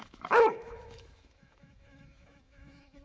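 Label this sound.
dog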